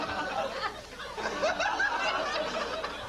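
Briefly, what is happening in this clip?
Audience laughing and chuckling, many voices overlapping in scattered laughter.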